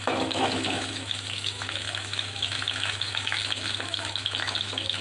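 Cauliflower florets sizzling and crackling in hot oil in a kadai. A metal spatula moves and scrapes in the pan as the pieces are turned and lifted out, with a short scrape in the first second.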